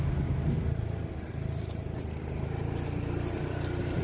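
Side-by-side UTV engine running steadily with a low hum.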